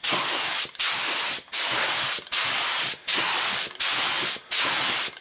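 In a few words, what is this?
spray gun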